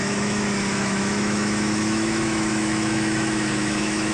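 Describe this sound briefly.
Heavy V10 diesel engine of a log-laden logging truck pulling away under load. It starts as a low steady hum.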